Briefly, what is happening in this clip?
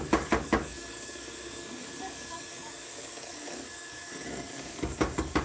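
A hammer pounding a plastic bag lying on a table, crushing what is inside. The blows come in quick bursts of about five to ten, with a few single blows between, over a steady hiss.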